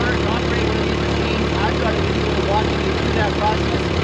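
Ford 8N's four-cylinder flathead engine idling steadily, with a man's voice talking over it.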